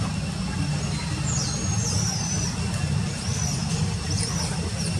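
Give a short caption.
Outdoor ambience.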